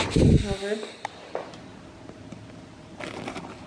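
A kitchen knife cutting into the crisp crust of a freshly baked bundt cake, with faint crunchy scraping and small clicks around three seconds in. A dull thump about half a second in and a short vocal sound just after it are the loudest things.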